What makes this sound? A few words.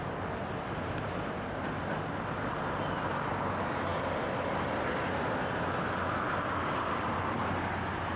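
traffic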